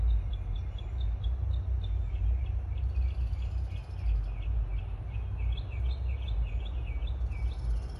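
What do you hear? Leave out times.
Outdoor ambience: small birds chirping in many short repeated calls over a steady low rumble.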